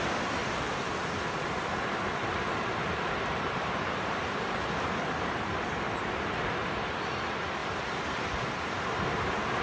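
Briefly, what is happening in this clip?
Sea surf on a sandy beach.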